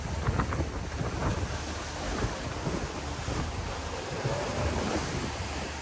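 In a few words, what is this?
boat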